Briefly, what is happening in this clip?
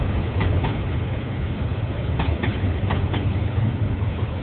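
Train wheels clicking over a rail joint as a train rolls slowly past: sharp clicks in pairs as each bogie's two axles cross.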